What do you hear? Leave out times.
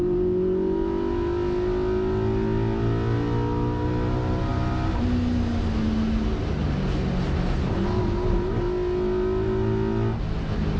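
Vauxhall Firenza special saloon race car's engine heard from inside the cabin under hard acceleration.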